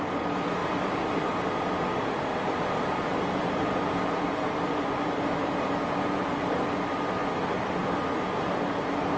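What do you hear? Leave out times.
JR Kyushu 813 series electric train running at speed, heard from inside the driver's cab: a steady rumble of the train on the rails with a few held tones over it.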